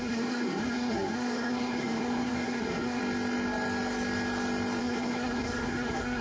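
A steady hum made of a few fixed tones, even in level, like an electrical appliance or mains hum.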